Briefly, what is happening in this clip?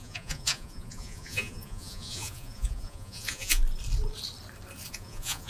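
Small hand tools working on a badly corroded die-cast toy tractor: many small clicks, taps and picking noises of pliers and tweezers against the metal and the crusty corrosion.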